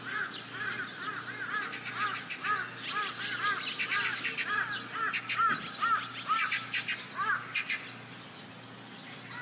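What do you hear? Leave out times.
Birds calling: a quick run of short, repeated chirps.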